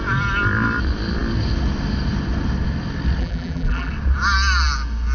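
Dirt bike engine revving under throttle during a motocross lap, its pitch wavering up and down. It revs hardest near the start and again about four seconds in.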